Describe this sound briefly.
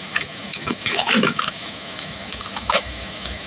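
A handful of faint, sharp plastic clicks and taps.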